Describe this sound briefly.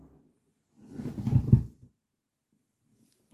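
Candy washing machine's drum motor running with a steady hum as wet bedding tumbles.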